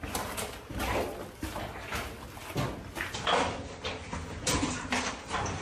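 Footsteps scuffing and knocking on a rocky cave path, irregular and a few each second, the loudest about three seconds in.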